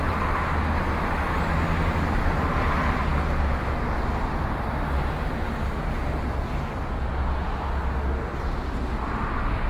壯圍鄉美福村, Yilan County - Traffic Sound
Below the freeway lanes, Traffic Sound
Sony PCM D50+ Soundman OKM II